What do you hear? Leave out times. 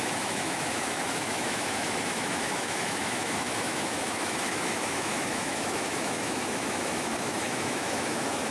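Waterfall, white water cascading over tiers of rock ledges in a loud, steady rush.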